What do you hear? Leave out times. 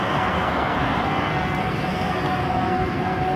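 Steady road and engine noise from a moving road vehicle, heard from on board.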